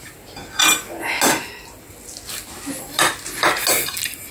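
Metal serving spatula and table knife clinking and scraping against a ceramic plate as a slice of baked egg-and-cheese tajine is set down and cut in two: about five short, sharp clinks.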